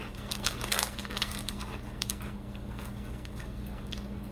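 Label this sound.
crackers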